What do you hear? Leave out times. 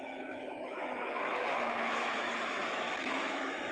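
Truck cab noise while driving: steady engine and road noise.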